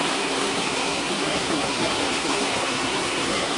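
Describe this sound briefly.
Rain runoff rushing down a stone-walled channel and tumbling over a small concrete step: a loud, steady rush of water.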